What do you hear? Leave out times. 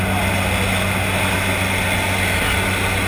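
Jump plane's engines droning steadily inside the cabin.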